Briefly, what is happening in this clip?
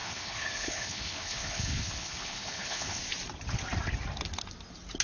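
Water spraying from a garden-hose-fed PVC spray wand in fine jets.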